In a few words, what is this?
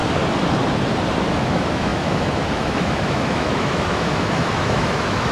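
stream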